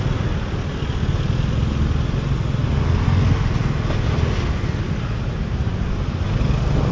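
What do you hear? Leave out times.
Motorcycle riding in city traffic: a steady low engine and road rumble.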